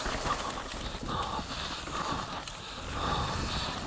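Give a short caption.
Mountain bike ridden over a rough trail: wind buffeting the microphone over a steady rumble from the tyres.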